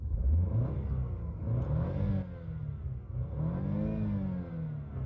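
BMW car engine revved in park, rising and falling in pitch twice and climbing to about 6,000 rpm.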